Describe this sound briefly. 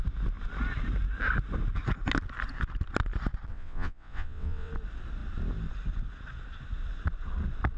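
White-water rapids rushing and splashing against an inflatable raft, with a heavy low rumble of wind and water buffeting the raft-mounted camera's microphone. Many sharp knocks and slaps of water and paddles hitting the boat break through.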